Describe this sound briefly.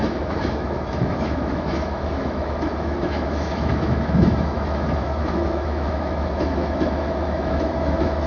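Rake of Mark 4 coaches led by a driving van trailer rolling past at low speed, wheels clicking over rail joints and pointwork.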